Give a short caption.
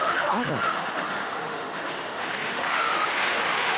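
Theatre audience applauding.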